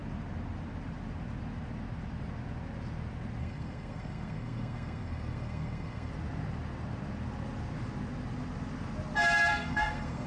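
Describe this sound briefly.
Gas engine of a 12-inch-gauge miniature locomotive running steadily.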